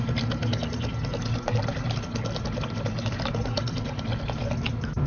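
Liquid poured in a steady thin stream from a plastic jug into a plastic bucket of water, splashing and bubbling continuously as foam builds on the surface.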